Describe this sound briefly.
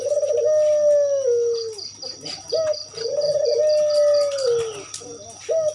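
Barbary dove (burung puter) cooing.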